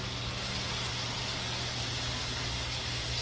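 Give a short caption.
Chicken skewers sizzling steadily on a grill pan, over a steady low hum.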